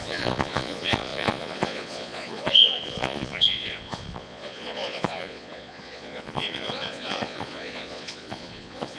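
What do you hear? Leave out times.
A basketball bouncing and being dribbled during a streetball game, a run of short sharp impacts amid players' voices.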